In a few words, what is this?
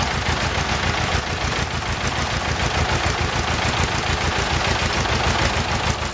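tractor engine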